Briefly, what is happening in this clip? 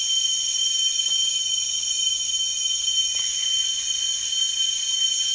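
Chorus of rainforest insects calling together, several steady high-pitched calls layered over one another, some of them pulsing, with a few faint clicks.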